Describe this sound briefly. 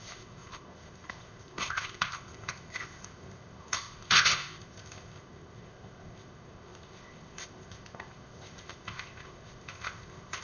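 Origami paper and clear tape being handled while paper crab legs are taped on: scattered soft clicks and crinkles.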